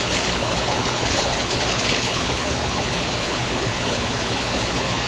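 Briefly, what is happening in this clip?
Steady, even hiss of aquarium water and air bubbling from filters and airstones, with a low steady hum underneath.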